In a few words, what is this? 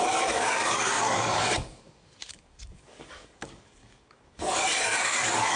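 hand plane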